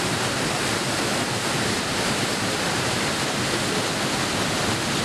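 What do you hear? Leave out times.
Small waterfall plunging into its pool and the stream rushing over boulders below: a steady, unbroken rush of water.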